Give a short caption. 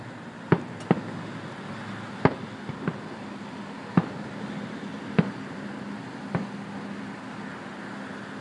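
Distant aerial fireworks shells bursting.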